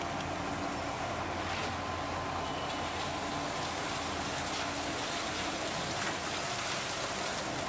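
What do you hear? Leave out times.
Diesel demolition excavators running under load as they tear apart a concrete building, with a steady rush of crumbling and falling rubble.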